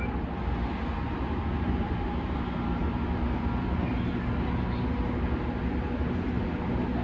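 Running noise heard inside a JR Central 211 series 5000 subseries electric commuter car as it travels along the line: a steady rumble with a few steady tones over it.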